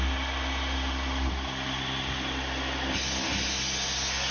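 Tormach 770 CNC mill running, its spindle and end mill cutting an aluminium part: a steady machine hum of several low tones under a hiss. The hiss grows louder about three seconds in.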